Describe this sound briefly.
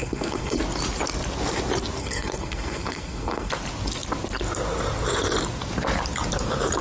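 Close-miked chewing of a strawberry-topped fried dough ball (lokma): wet mouth clicks and soft crunches, coming irregularly.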